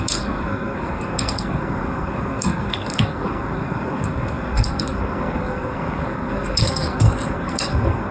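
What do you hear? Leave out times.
A small blade cutting and prying into a lump of crumbly pressed soap, giving soft crisp crunches and clicks at irregular intervals.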